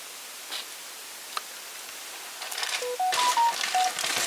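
Mountain bike coming down a rocky forest trail toward the camera: tyre noise and rattling clicks start about halfway through and grow louder. Around the same time there is a quick run of five short beeps at different pitches.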